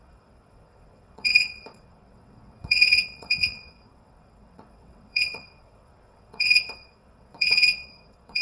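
Spot welder control board's buzzer giving seven short, high-pitched beeps at irregular intervals, one for each press of its button as the weld delay time is stepped through.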